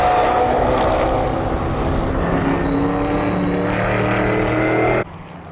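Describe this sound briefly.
TVR Griffith's V8 racing engine at speed through a corner.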